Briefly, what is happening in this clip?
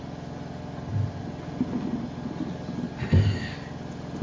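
A steady low machine hum holding one pitch with overtones.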